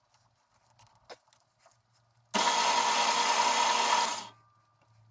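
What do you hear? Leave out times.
Atlas metal lathe machining a small metal hood-latch part.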